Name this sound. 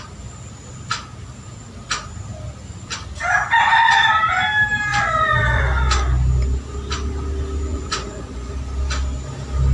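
rooster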